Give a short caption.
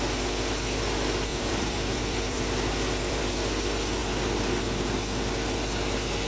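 Tractor-driven grain thresher running steadily while threshing crop, giving a constant mechanical hum with an even whir.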